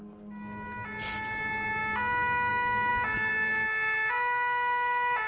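Two-tone emergency-vehicle siren alternating between a high and a low note about once a second. It fades in about half a second in and grows louder.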